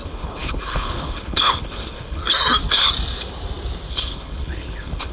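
A person coughing: three short, harsh coughs about one and a half to two and a half seconds in, the last two close together.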